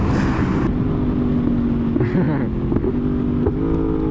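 Yamaha R1 sportbike engine running under way at a steady pitch, stepping up slightly in pitch near the end.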